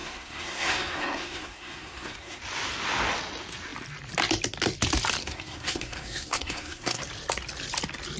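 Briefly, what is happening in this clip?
Wet Ajax powder paste squished and kneaded by gloved hands.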